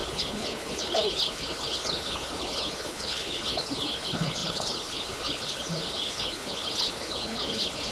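Many small birds chirping, a dense chatter of short, quick high notes that goes on without a break.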